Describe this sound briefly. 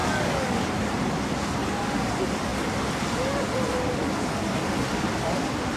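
Steady wind and water rushing past a coastal ship under way.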